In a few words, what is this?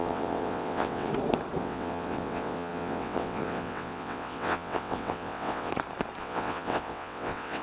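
thunderstorm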